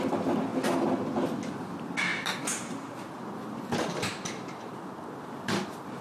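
A junior golf club striking a ball off a driving-range mat: one sharp crack about five and a half seconds in. A few lighter clicks come before it, around the middle.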